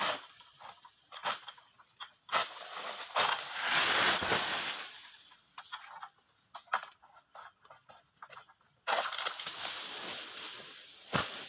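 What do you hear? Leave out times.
Palm King Pro egrek, a sickle on a long pole, cutting oil palm fronds overhead: repeated sharp cracks and knocks of the blade biting and the pole working, with a few longer rustling crashes of cut fronds coming down.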